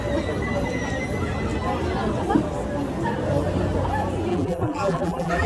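Crowd chatter: many people talking at once, no single voice standing out.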